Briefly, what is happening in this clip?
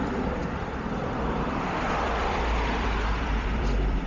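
Cars passing one after another on a city street, about four pass-bys, each rising and fading away, with tyre and engine noise over a low rumble.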